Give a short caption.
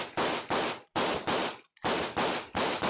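A shot timer's single start beep.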